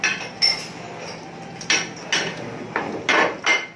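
Chopsticks and utensils clinking against ceramic plates and bowls as food is served at the table: a string of sharp clinks, about six in four seconds, the loudest near the end.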